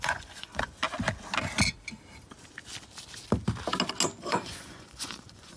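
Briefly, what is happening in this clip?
Metal spanners clicking and scraping on a strut brace mounting nut as it is tightened, a scattering of sharp metallic taps.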